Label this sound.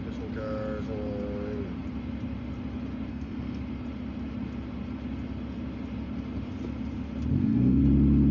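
car engine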